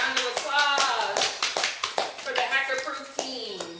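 A few people clapping their hands in short, irregular claps, with voices over them.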